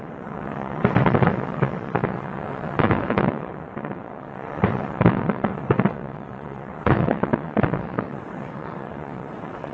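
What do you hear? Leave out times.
A large fireworks display going off a few hundred metres away.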